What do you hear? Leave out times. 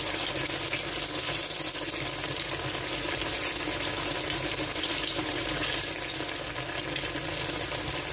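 Egg-and-flour battered eggplant slices shallow-frying in hot oil: a steady sizzle that keeps up throughout.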